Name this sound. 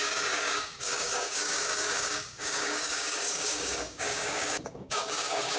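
sanding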